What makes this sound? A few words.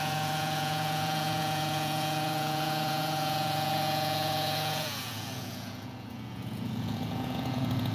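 hedge trimmer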